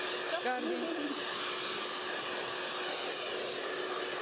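Hand-held hair dryer running steadily while blow-drying long wet hair: an even rushing hiss with a steady hum under it.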